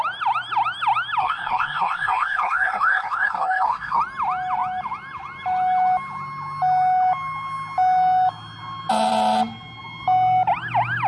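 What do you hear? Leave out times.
Fire engine sirens passing close by. A wail sweeps down.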